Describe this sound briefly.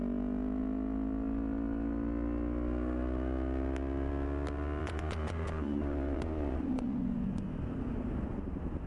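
Motorcycle engine heard from the rider's seat while riding.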